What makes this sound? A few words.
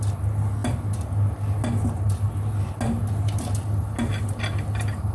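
bowl and pot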